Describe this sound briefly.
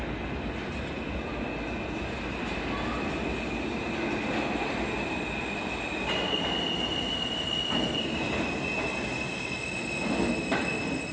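R160 subway train pulling out of the station, its wheels rumbling on the rails with high-pitched squeals.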